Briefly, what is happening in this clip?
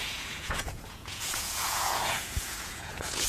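Pages of a paperback book rustling and being turned close to the microphone: several soft bursts of papery hiss with a few light ticks.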